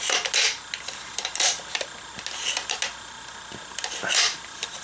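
Hard plastic clicks and clacks from a Hopper Zecter toy, a handful of sharp, irregularly spaced ones, as its stiff hinged lever is pushed and worked by hand.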